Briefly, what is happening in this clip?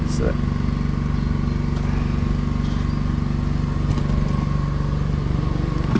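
Laser level receiver beeping as it is held in the laser beam.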